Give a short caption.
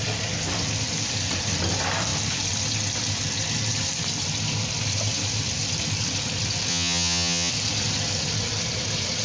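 Battered chicken pieces deep-frying in hot oil in a pan: a steady sizzle and crackle of bubbling oil.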